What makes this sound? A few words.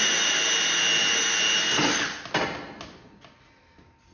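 power drill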